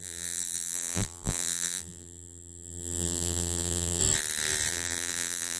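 High-voltage discharge from a capacitor, spark gap and electrodes in magnetite sand, buzzing steadily. It cuts out briefly a little after a second in and goes quiet for about a second around two seconds in before it picks up again, as the electrodes are moved.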